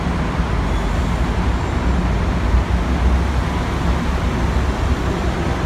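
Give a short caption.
Steady low rumble of city background noise, road traffic among it.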